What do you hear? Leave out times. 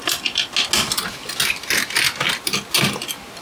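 Irregular small clicks and taps of a precision screwdriver undoing the cooling fan's mounting screws in an open HP Elite x360 1040 G9 laptop: the metal bit catching on the screw heads and the driver knocking on the fan housing.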